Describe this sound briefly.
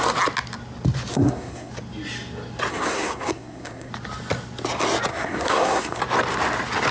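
Handling noise as a hand lifts a folded DJI Mavic Pro drone out of its foam-lined cardboard box.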